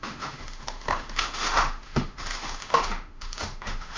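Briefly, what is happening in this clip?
Cardboard box of Upper Deck hockey card packs being opened and its packs handled: an irregular run of short crinkles, rustles and tearing sounds from cardboard and pack wrappers.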